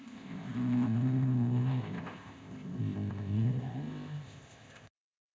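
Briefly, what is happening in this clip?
Toyota FJ Cruiser's 4.0-litre V6 engine revving up and down under load on a steep off-road climb.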